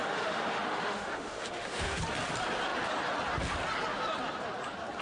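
Studio audience laughing at a sight gag, with two dull low thumps partway through.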